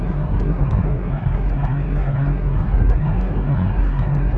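Steady low drone of a ro-ro ferry's engines heard from its deck, over a constant rushing noise, with faint scattered ticks.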